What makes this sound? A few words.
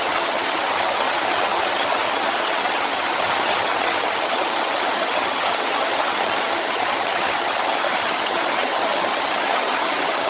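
river rapids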